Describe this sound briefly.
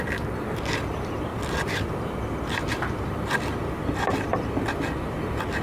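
Kitchen knife chopping fresh coriander on a wooden cutting board: irregular light taps.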